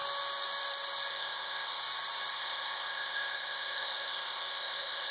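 Homemade CNC router's spindle motor running steadily with a high whine and hiss while its bit mills a white plastic sheet.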